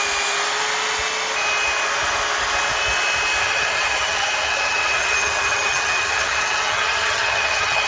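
Handheld electric rotary polisher running steadily with its pad buffing the boat's gel coat, a steady motor whine over the pad's rubbing. Near the end it is switched off and winds down, its pitch falling.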